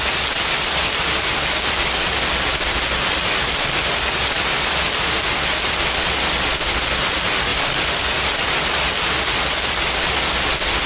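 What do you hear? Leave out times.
Steady rain falling.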